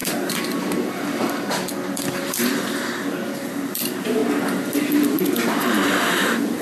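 Steel snake rake working the pins of a Master Lock No. 140 pin-tumbler padlock: light scraping with a scattered series of sharp metallic clicks, the loudest a little under two and a half seconds in and again about three and a half seconds in.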